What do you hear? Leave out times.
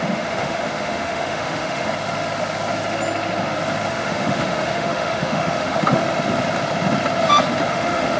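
Small Mitsubishi crawler bulldozer's diesel engine running steadily with a high steady whine, growing louder as the machine drives closer through the grass.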